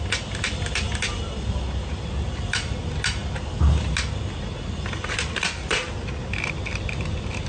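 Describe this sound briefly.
Hard plastic toys being handled, mostly a toy assault rifle: irregular sharp plastic clicks and clacks in scattered groups, with quieter stretches between them.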